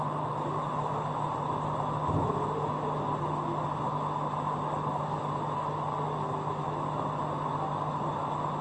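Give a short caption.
Aquarium pump running: a steady low hum under an even hiss.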